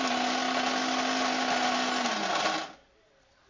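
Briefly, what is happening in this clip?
Electric kitchen mixer grinder running, its steel jar grinding thick peanut paste.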